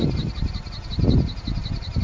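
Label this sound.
wind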